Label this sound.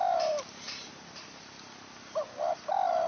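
dove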